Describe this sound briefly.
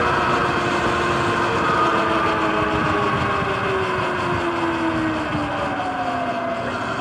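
Sur-Ron Light Bee X electric dirt bike's motor whining as it rides, over wind and tyre noise.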